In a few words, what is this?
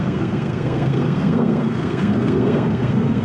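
locomotive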